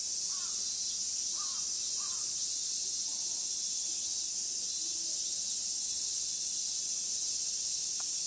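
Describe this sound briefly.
A dense chorus of summer insects, typical of cicadas, makes a steady high hiss.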